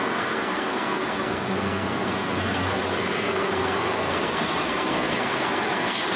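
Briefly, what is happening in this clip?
Vintage diesel trucks driving past one after another, each engine swelling and fading as it goes by.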